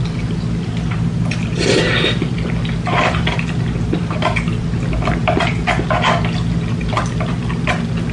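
Close-up eating sounds: ramen noodles slurped and chewed, with a loud slurp about one and a half seconds in, followed by a run of small clicks and scrapes of a plastic fork in a foam cup, over a steady low hum.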